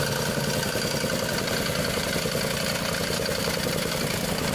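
Engine-driven tamping rammer (jumping-jack stamper) running steadily, its engine buzzing as the foot pounds the loose fill soil in a fast, even rhythm to compact it.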